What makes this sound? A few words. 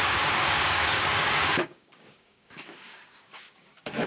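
boiler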